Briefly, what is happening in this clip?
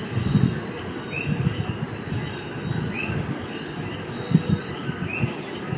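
Night insects trilling steadily and high.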